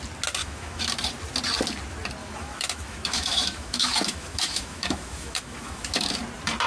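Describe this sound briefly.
Stainless steel tongs, cup and strainer clinking and clattering against each other, a run of irregular sharp metallic clinks, over a steady low hum.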